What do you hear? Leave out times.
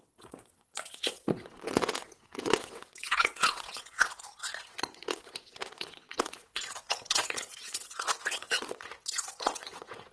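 Close-miked crunching and chewing of frozen jelly tanghulu: the hard sugar-syrup shell cracking between the teeth as the jelly is bitten and chewed, in dense runs with a few short pauses.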